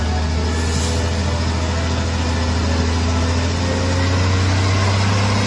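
Diesel engine of a concrete mixer truck running as the truck drives through deep mud: a steady low drone.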